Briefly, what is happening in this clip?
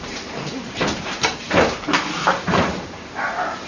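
Handling noise as a rifle sling with clip attachments is brought in and laid across a rifle on a wooden desk: a scatter of light clicks, rattles and knocks.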